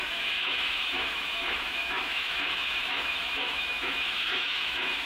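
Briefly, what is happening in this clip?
Narrow-gauge steam locomotive chuffing as it starts its train away.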